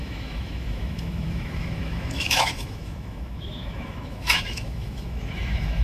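Fingers handling stuffed fried bitter gourd and its spice powder on a banana leaf and plate: three brief crisp crackles over a faint low room hum.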